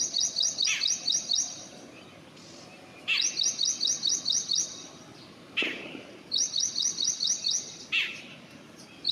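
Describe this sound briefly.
Wild birds singing.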